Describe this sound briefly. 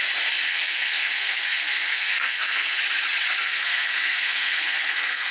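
Steady, loud hiss that does not change, with a few faint clicks and light knocks here and there.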